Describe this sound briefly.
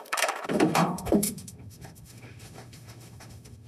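Rapid ratcheting clicks of a hand PVC pipe cutter biting through a PVC condensate drain pipe, with rattling as the pipe is worked.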